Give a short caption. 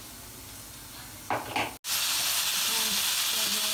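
Chopped onions and green peppers sizzling in oil in a frying pan. After a quieter stretch with a few sharp knocks, diced tomatoes sizzle more loudly in the pan.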